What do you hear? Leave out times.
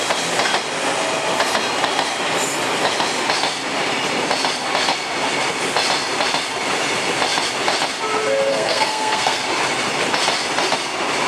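Freight train of container wagons rolling past behind an EF210 electric locomotive, its wheels clattering steadily over the rail joints.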